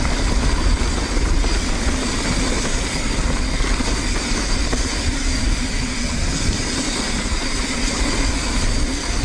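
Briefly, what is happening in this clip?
Mountain bike ridden fast down a dirt jump trail, heard from a GoPro: steady rumbling wind noise on the microphone mixed with tyre noise on dirt and drivetrain rattle. The high hiss briefly drops out a few times.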